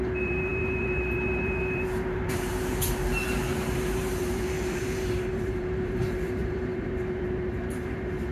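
Volvo hybrid bus drivetrain heard from inside the passenger saloon: a steady whine from the electric drive over a low rumble. A brief high tone comes near the start, and a few seconds of hissing air with a click begin about two and a half seconds in.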